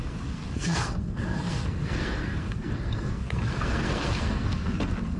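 Wind rumbling on the microphone over small lapping of shallow lake water at the bank, with a few faint brief splashes as a released bass swims off.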